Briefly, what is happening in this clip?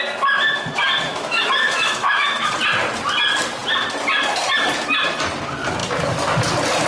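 A litter of 48-day-old Belgian Malinois puppies yipping and whining over one another in many short, high-pitched calls.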